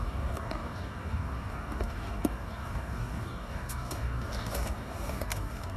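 Labrador puppy chewing a tin can: scattered small clicks and metallic taps of teeth on the can, over a steady low rumble.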